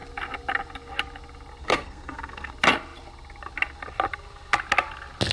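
Irregular clicks, clinks and knocks of small hard objects being handled, with two louder knocks about one and a half and two and a half seconds in, over a faint steady low hum.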